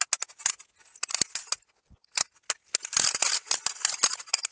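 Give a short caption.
Hand-crank winch raising a megatree's pixel-strip hoop up its pole: ratchet clicking as the crank turns.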